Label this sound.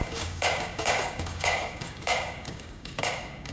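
footsteps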